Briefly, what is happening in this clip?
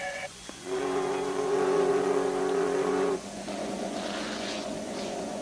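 Two long, steady horn tones.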